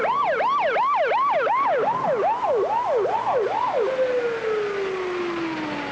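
Police car siren in a fast yelp, its pitch rising and falling about three times a second, then switched off about three and a half seconds in and winding down in one long falling tone.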